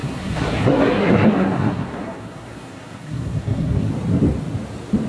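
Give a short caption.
Thunder rumbling over falling rain.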